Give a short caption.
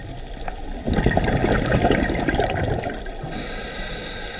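Scuba diver breathing through a regulator underwater: a thin hiss on each inhale alternating with a louder rush of exhaled bubbles, about four slow breaths.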